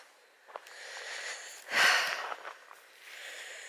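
A hiker's heavy breathing close to the microphone: a run of hard, noisy breaths about a second apart, the loudest about two seconds in. A single light click comes just before the first breath.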